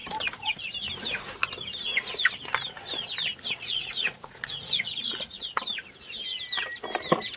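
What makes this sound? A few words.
knife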